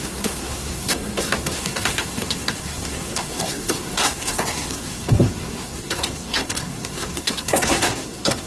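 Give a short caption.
Chopped kokoreç sizzling on a flat steel griddle, with frequent irregular sharp clacks and scrapes of a metal spatula chopping and turning it.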